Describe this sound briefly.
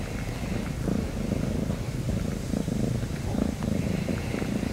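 A tabby cat purring steadily and quietly at close range while kneading its plush bed.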